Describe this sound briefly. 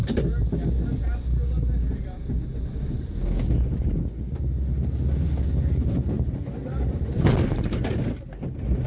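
An off-road vehicle's engine runs and revs under load while crawling over rock, with sharp knocks from the rocks.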